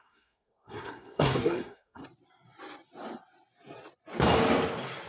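Heavy aluminium CVT transmission case being turned over and set down on a metal workbench: two loud thuds with a short ring, about 1 seconds in and, loudest, about 4 seconds in, with lighter knocks and scrapes between them.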